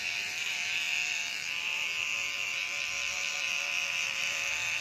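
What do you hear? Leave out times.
Electric hair clipper buzzing steadily as it trims hair at the nape.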